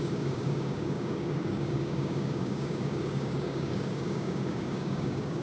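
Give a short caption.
Several John Deere 8R diesel tractors pulling KMC peanut pickers, with a steady drone of engines and picker machinery.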